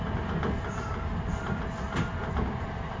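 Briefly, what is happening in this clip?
Enshu Railway electric train running along the track, heard from the driver's cab: a steady low rumble with scattered short clicks from the wheels on the rails and a faint steady whine.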